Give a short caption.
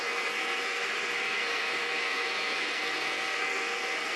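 Bagless upright vacuum cleaner with a 12-amp motor running steadily: an even motor hum with two held tones under a hiss of rushing air.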